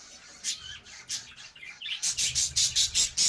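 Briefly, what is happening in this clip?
A flock of budgerigars chattering and chirping, with many short clicks.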